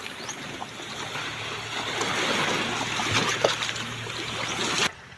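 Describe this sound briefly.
Small waves lapping and washing against a rocky, sandy sea shore, a steady wash of water.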